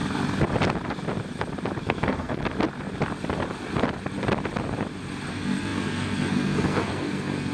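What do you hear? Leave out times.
CH-53K King Stallion heavy-lift helicopter hovering overhead, its main rotor and turboshaft engines running with a steady low drone under a broad noisy rush. The level rises and falls unevenly throughout.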